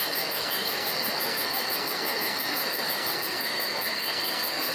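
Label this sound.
insects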